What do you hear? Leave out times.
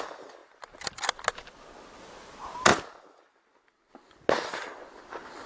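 Hunting rifle shots.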